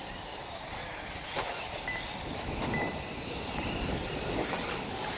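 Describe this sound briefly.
Wind buffeting the microphone.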